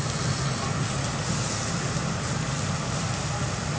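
Lobster halves sizzling on a hot teppanyaki griddle over a steady low hum.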